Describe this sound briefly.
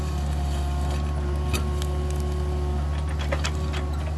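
Kubota mini excavator's diesel engine running steadily under load while its steel rake attachment tears through soil and pine branches.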